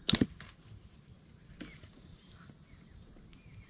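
Steady, high-pitched insect chirring, with a single sharp snap about a third of a second in and a fainter click a little later.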